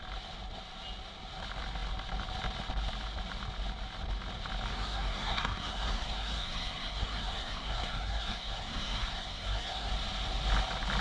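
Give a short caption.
Motorcycle cruising at highway speed: steady engine and road noise with wind rumbling on the microphone.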